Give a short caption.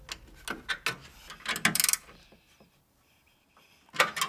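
Wrenches tightening the license-plate bolts: short bursts of metallic clicking and scraping from a ratcheting wrench.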